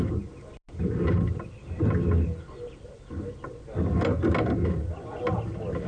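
Irregular scraping, rubbing and knocking as a sewer inspection camera is pushed along a drain pipe, with a brief dropout about a second in.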